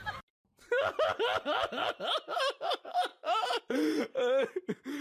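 Hearty laughter in quick repeated bursts, starting about half a second in and getting lower in pitch near the end.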